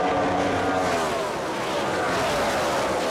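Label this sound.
race car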